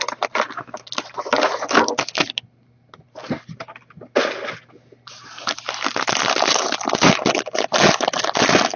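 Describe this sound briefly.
Cardboard trading-card box being slit and pulled open, with sparse crackles.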